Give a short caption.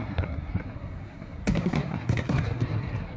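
Aerial fireworks display: loud shell bursts going off at uneven intervals.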